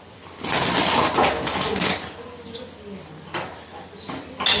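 Small wire birdcage rattling and rustling as a hand reaches in and grabs the bird, with the bird's wings fluttering against the wires: a dense clatter for about a second and a half, then a few soft clicks.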